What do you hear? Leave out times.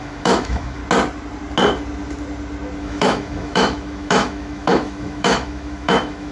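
A hammer striking a USB Type-C phone charger on a tile floor again and again.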